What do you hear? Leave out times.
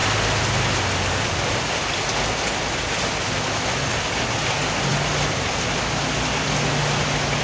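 Steady rain falling and pattering on the surroundings, an even hiss with no let-up. A faint low hum comes and goes underneath.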